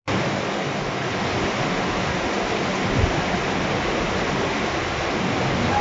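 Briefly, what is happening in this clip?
Muddy floodwater rushing steadily as it pours over a step into a house.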